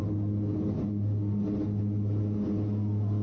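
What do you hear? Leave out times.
Propeller aircraft engines droning steadily, a loud low hum with even overtones.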